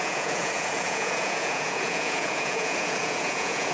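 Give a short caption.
Homemade edge belt sander running free with no workpiece: a steady whir of its electric motor and moving sanding belt, with a thin high tone over a low hum.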